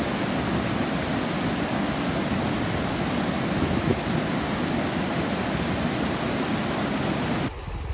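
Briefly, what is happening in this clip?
Steady rush of a rain-swollen stream pouring over a low concrete weir.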